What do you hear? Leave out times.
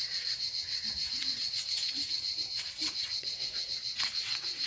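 A steady, pulsing, high-pitched insect chorus.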